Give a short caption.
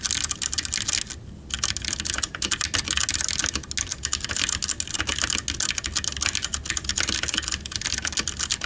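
Fast, continuous typing on a Ducky One 2 Mini 60% mechanical keyboard with Cherry MX Brown tactile switches: a dense run of keystroke clicks with a few short pauses.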